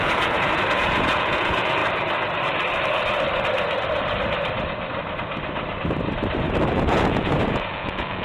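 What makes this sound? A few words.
tractor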